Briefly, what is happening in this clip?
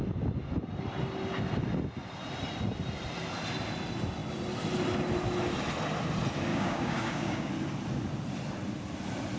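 Boeing 767-400ER's twin General Electric CF6 turbofans on final approach.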